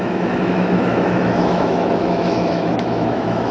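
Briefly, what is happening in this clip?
A steady engine drone under a rushing noise of wind on the microphone, with a faint click or two.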